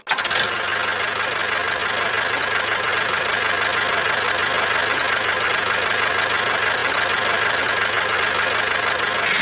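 Steady engine running sound for a miniature toy tractor, even and unbroken with a constant high whine, apart from a brief drop-out just after the start.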